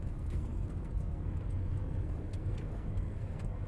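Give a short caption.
Toyota Noah 70-series minivan's engine and road rumble heard from inside the cabin while descending a mountain road.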